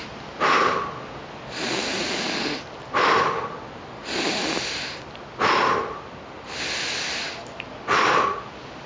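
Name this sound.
breathing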